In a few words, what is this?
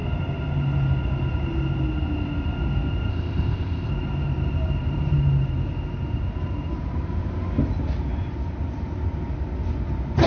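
metro train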